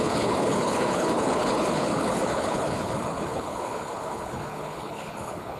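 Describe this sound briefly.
A pair of British Rail Class 20 diesel locomotives, English Electric 8SVT engines, passing with a nuclear flask train.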